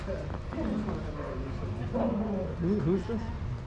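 Dogs barking and vocalizing in a playgroup, with people talking over them.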